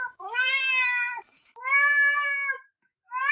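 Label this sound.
cat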